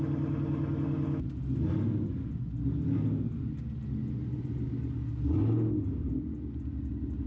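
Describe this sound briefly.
A single thump.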